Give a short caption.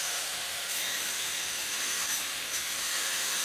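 Power tool cutting into a block of ice as it is carved: a steady grinding hiss, with a constant motor tone underneath.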